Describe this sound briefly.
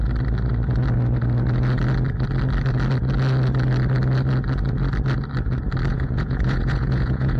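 IO Hawk Legend electric scooter riding along an asphalt path: tyre rumble and wind buffeting the low-mounted microphone in a loud, steady rush with a low hum.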